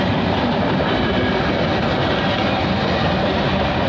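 Freight train cars rolling past at speed: covered hoppers, a boxcar and a tank car giving a steady noise of steel wheels on rails.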